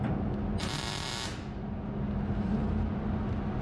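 A welder firing one short tack weld, a burst of about two-thirds of a second about a second in, joining a new sheet-steel floorpan edge to the transmission tunnel. The welder thinks this tack missed the mark.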